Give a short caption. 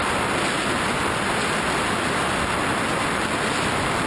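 Steady rush of airflow over the onboard GoPro's microphone on a flying-wing FPV model plane in flight, with a faint steady whine underneath.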